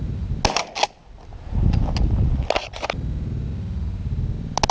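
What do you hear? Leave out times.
A string of close shotgun shots while dove hunting.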